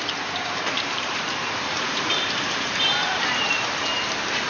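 Batter-coated potato strips deep-frying in a large pan of hot oil: a steady crackling sizzle.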